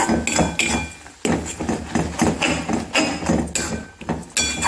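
A wooden spatula knocking and scraping against the sides of a stainless-steel kadhai while stirring a thick orange and grated-coconut mixture. The knocks are irregular, about two or three a second, and some leave a brief metallic ring from the pan.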